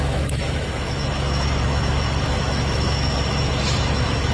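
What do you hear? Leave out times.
Steady low machine hum.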